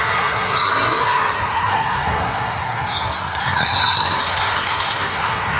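Echoing gym ambience during an indoor volleyball match: a steady din of voices, with short high squeaks and a few sharp knocks from play on the court.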